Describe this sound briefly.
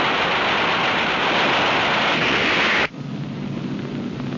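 Film battle sound track.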